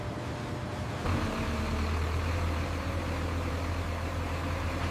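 Heavy truck engine idling with a steady low rumble. It comes in about a second in over a fainter industrial hum.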